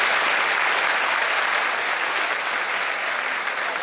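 A large audience applauding steadily, the clapping slowly easing off toward the end.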